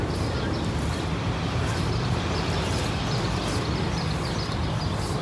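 Outdoor ambience: small birds chirping over and over above a steady low rumble.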